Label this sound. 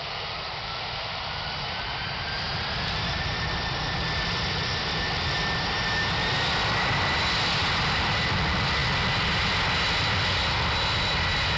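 jet engine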